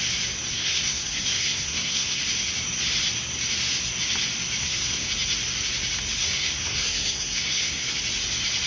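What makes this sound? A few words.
cricket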